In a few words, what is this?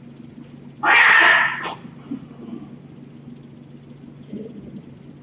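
hum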